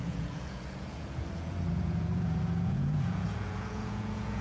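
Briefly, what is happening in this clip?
Road traffic at an intersection.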